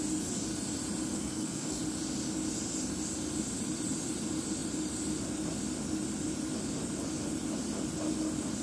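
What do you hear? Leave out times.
Steady motor hum and hiss of air from an airbrush setup, as the airbrush sprays thinned paint.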